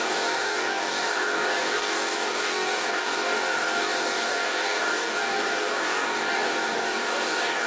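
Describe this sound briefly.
Pressure washer running steadily, its pump motor giving a constant whine, with the water jet hissing as it blasts mud off an off-road vehicle's body, tyres and suspension.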